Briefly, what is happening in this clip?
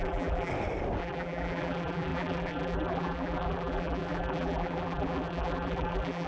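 Wind buffeting the microphone: a loud, steady rumbling noise with no clear engine note.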